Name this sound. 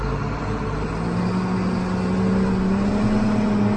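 tractor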